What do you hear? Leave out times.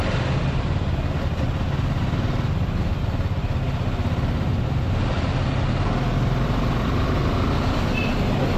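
BMW G 310 GS motorcycle's single-cylinder engine running on the road.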